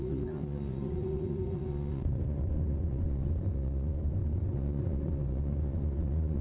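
Cabin noise of an Airbus A320-family twin-jet airliner taxiing: a steady low rumble of the engines and undercarriage. A steady hum over it stops about two seconds in, and the rumble grows slightly louder from there.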